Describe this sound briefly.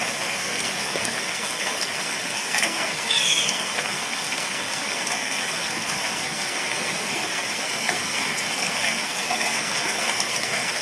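Steady rain falling, an even hiss with scattered sharp drip ticks.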